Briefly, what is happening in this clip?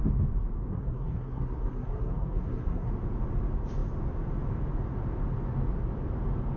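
Cabin noise of a Tesla electric car cruising at expressway speed: a steady low rumble of road and tyre noise with some wind, and no engine sound.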